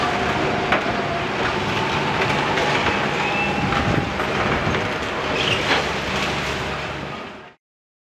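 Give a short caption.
Demolition excavator working a crushing grab on a brick and concrete building: a steady diesel engine and hydraulic hum with whining tones, broken by scattered sharp cracks and knocks of masonry being broken and falling.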